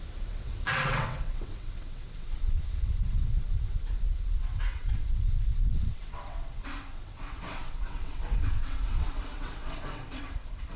roder, barn yard, milk charn
At a barn yard. A short recording of the sound of milk charns in the cow shed. Unfortunately some wind blows and a car passing by.
Roder, Bauernhof, Milchkannen
Auf einem Bauernhof. Eine kurze Aufnahme von dem Geräusch von Milchkannen in einem Kuhstall. Leider bläst ein frischer Wind und ein Auto fährt vorbei.
Roder, basse-cour, bidon à lait
Dans une basse-cour. Un court enregistrement du son des bidons à lait dans l’étable à vaches. Malheureusement, le vent souffle et une voiture passe.
Luxembourg